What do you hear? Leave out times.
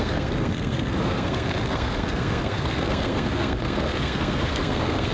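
Kawasaki 1400 Concours's inline-four engine running steadily at cruising speed, with wind rushing over the microphone.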